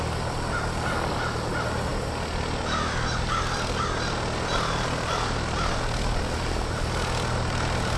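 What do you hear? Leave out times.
Crows cawing in repeated short series, over a steady low hum.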